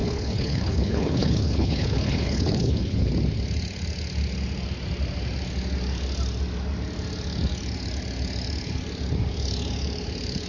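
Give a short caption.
Heavy dump truck's diesel engine running steadily as the truck drives over the site.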